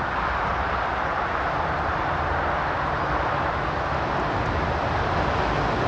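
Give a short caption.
Two DJ class diesel-electric locomotives with Caterpillar engines come out of a tunnel and pass close by hauling carriages.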